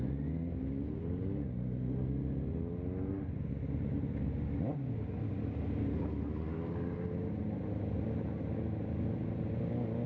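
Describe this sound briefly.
Motorcycle engine heard from on board, pulling away and accelerating through the gears: its pitch climbs, drops back at each shift and climbs again.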